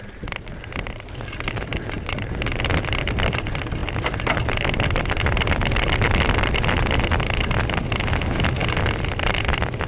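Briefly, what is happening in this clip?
Wind buffeting the microphone of a cyclocross rider's camera, mixed with knocks and rattles from the bike jolting over rough grass and mud.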